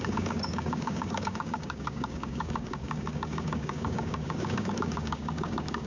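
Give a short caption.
Gardena push leaf collector rolling over a lawn, its wheel-driven brush roller giving a rapid, even clatter as it sweeps leaves into the bag.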